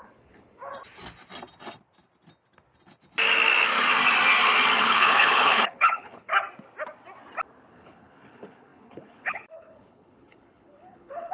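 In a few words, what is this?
electric saw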